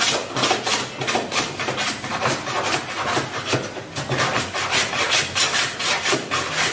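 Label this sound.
hand plane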